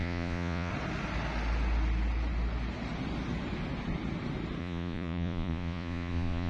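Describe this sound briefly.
Roadside traffic noise: trucks and motorbikes passing close by, a steady wash of engine and tyre noise.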